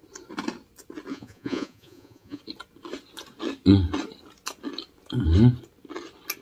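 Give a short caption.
Chewing and crunching a mouthful of Caesar salad lettuce, with wet mouth clicks.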